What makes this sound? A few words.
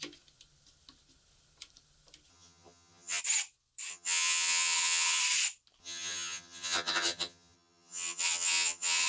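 drill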